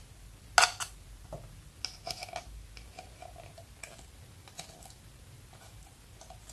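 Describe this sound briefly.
Small metal scissors prying baked eyeshadows out of a plastic makeup palette: irregular clicks and short scrapes as metal catches on the pans and the powder domes break loose, a few of them sharper and louder.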